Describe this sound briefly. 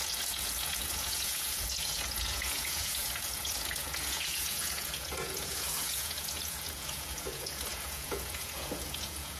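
Spinach and gram-flour kofta balls deep-frying in hot oil in a kadhai: a steady sizzle full of small crackles, with the scrape and ticks of a wooden spatula turning them.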